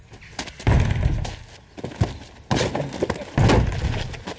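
Heavy blows against a wooden gate: three thuds at uneven gaps, each ringing on briefly.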